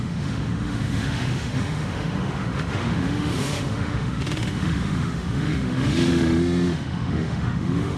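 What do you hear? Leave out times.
Several motocross dirt bikes running on a dirt track, their engines revving up and down as the riders throttle through corners and jumps, with pitch rising and falling a few times.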